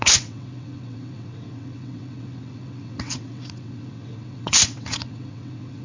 Spray sound. You can use it in your foley projects. Recorded on Logic Pro X with Rode NTG-3 and Audient iD4. EQ was applied to lower frequencies only to reduce noise.
deodorant, spray, spraying